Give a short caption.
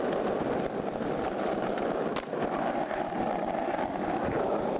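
Skateboard wheels rolling on pavement, a steady loud rumble broken by a few sharp clacks of the board.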